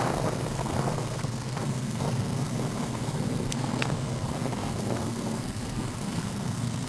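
Steady low rumble of a bicycle rolling along a tarmac street, with wind noise on the microphone of the camera riding on the bike. Two faint, brief high squeaks come about three and a half seconds in.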